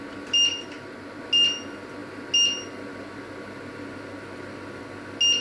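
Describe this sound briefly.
Touch-control panel of a glass-ceramic hob beeping as its buttons are pressed.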